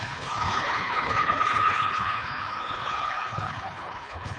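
Sounds of an indoor ball game in a large sports hall: scattered ball thumps and voices, with a held call partway through, all echoing in the hall.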